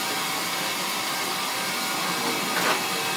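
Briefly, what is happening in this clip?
Steady rushing hiss of flowing air.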